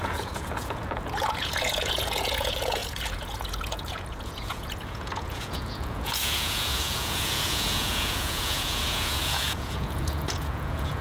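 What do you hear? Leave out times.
Car-wash water sounds: water spraying and running over the bodywork.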